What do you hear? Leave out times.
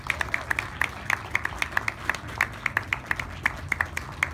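An emergency vehicle siren wailing.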